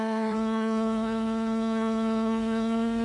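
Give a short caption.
Electric motor and propeller of a radio-control warbird model, heard from a camera on board: a steady whine that rises in pitch and settles back several times with the throttle.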